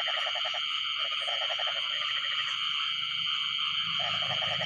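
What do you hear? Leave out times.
Steady high-pitched night chorus of frogs and insects.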